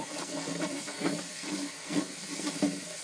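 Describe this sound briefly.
Garlic and ginger paste sizzling in hot oil and ghee with fried onions and spices in a pot, stirred with a spoon, over a steady low hum.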